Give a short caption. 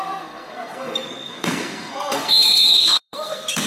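Basketball game in a gymnasium: a ball being dribbled, players and spectators calling out, and three short, shrill referee whistle blasts spread through the play.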